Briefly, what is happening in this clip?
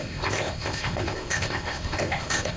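Antique Japanese regulator wall clock's brass movement ticking steadily, the pendulum escapement beating evenly.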